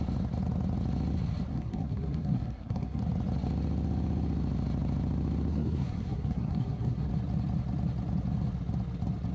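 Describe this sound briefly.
Motorcycle engine running steadily, its pitch rising and falling a few times as it is revved.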